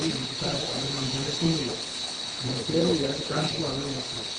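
A steady, unbroken chorus of crickets chirping, with faint voices of people talking low in the background.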